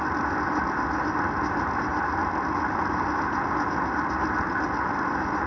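Steady, unchanging droning hum with hiss, with no events or changes.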